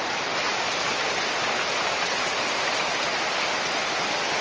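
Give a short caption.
Heavy rain falling steadily, an even hiss of rain on leaves and surfaces.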